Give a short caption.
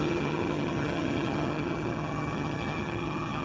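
Yamaha Apex snowmobile's four-cylinder four-stroke engine running at high revs on a grass drag pass, holding a steady pitch as it pulls away and fades into the distance.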